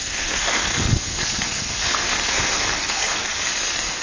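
Steady rushing hiss of skiing downhill: skis sliding over packed snow, with wind buffeting the microphone in a couple of low thumps near the start.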